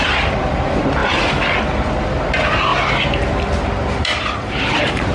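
Metal spatula stirring chicken through thick soy sauce in a large aluminium wok, scraping in repeated strokes, with a sharp clank of the spatula against the pan about four seconds in.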